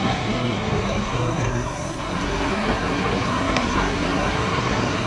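Siemens Desiro HC electric train (RRX) moving along the platform, its traction motors whining in a stack of steady high tones over a rumble. About two seconds in, the whine gives way to a steady rumble and a faint hum of the station platform as another train approaches.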